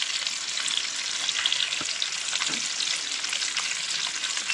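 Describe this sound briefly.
Sausage slices sizzling in a frying pan, a steady hiss of hot fat.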